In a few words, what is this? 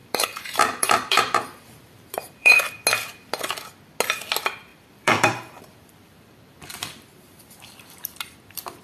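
food pouring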